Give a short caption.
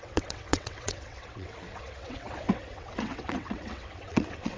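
Shallow rocky stream trickling faintly.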